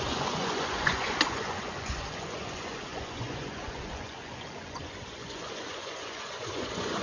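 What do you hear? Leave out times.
Small waves washing steadily over a rocky shoreline.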